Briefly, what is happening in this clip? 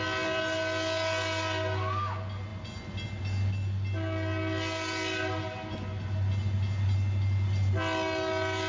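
Air horn of the lead Maryland Midland EMD SD45 locomotive sounding for a street grade crossing: six blasts of a steady multi-note chord, long ones alternating with short ones, over a low steady rumble.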